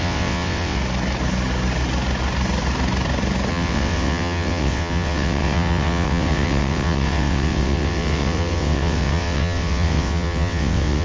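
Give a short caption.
A turbine helicopter running on the ground with its rotor turning, a steady loud whine and rotor noise.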